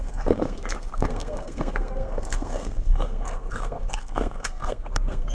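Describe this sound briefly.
Close-miked mouth sounds of a woman eating braised beef bone marrow: chewing and sucking the soft marrow, with many short sharp clicks and smacks throughout. A steady low hum runs underneath.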